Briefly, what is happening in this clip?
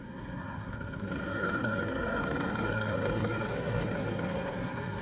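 A child's minibike engine running steadily.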